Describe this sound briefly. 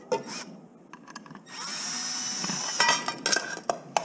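Cordless drill run in short bursts.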